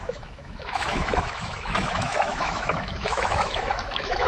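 Thin plastic bag rustling and crinkling as a freshly caught carp is pushed into it, with a few sharp clicks and knocks from the handling.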